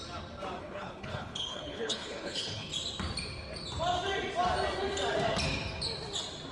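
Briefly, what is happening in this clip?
Basketball game sounds in an echoing gym: a ball bouncing on the hardwood floor amid the voices and calls of players and spectators.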